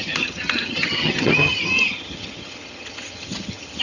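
A futsal ball kicked hard once, a sharp smack just after the start, followed by players' shouts and calls on the pitch that fade out after about two seconds.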